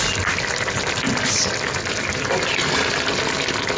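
Pastilla chicken sauce bubbling steadily in a stainless steel pot as it reduces to drive off its water. A wooden spoon stirs it, knocking lightly against the pot twice in the first second or so.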